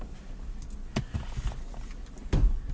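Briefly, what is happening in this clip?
Cordless power driver whirring in three long steady runs.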